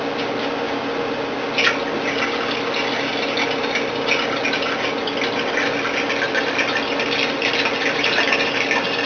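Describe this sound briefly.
Pineapple juice pouring from a can into a blender jar, a steady trickle of liquid.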